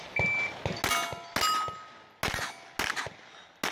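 A shot timer beeps once, then a pistol fires five shots, about half a second to under a second apart, at steel targets. Hit plates ring on after the shots.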